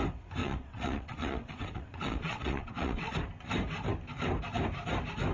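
A small hand shaping tool scraping along a bitternut hickory axe handle in quick back-and-forth strokes, about two to three a second, cutting down a high spot on the handle's rounded palm swell.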